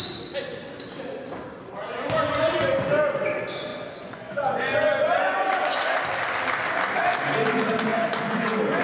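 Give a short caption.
Live basketball game sound in a gym: the ball bouncing on the hardwood court among players' and benches' untranscribed shouts, all echoing in the large hall.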